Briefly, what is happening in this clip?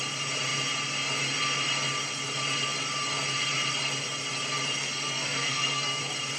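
Metal lathe turning a Toyota Fortuner brake rotor as the cutting tool takes a resurfacing pass across its face: a steady machine running sound with high ringing tones held throughout.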